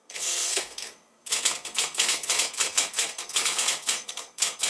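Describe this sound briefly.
A 1972 Royal Silver Award typewriter, built by Silver-Seiko, being typed on at speed: a fast, continuous clatter of keystrokes and typebars striking the platen, broken by a few brief pauses.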